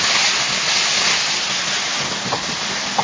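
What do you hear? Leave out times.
Food frying in hot oil in a wok, with a steady sizzle.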